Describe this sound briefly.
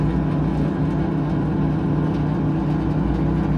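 Robotic pulsed MIG welding arc on galvanized steel sheet.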